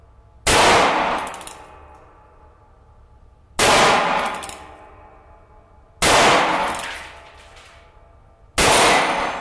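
Four shots from a .22 LR 1873 Single Action Army–style revolver, fired single-action about every two and a half seconds, each with a ringing tail about a second long.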